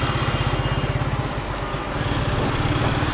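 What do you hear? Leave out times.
Motor scooter engine running at riding speed with a steady pulse under wind and road noise.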